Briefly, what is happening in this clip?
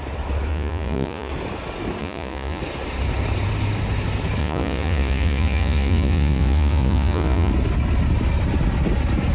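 City street traffic with the low engine rumble of a heavy vehicle, such as a bus or truck, running close by for most of the stretch.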